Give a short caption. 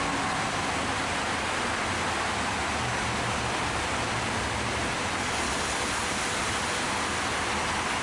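SEPTA Silverliner IV electric multiple-unit train rolling past close by, a steady wash of wheel-on-rail and running noise.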